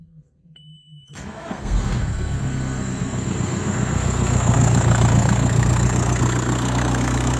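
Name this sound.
diesel engine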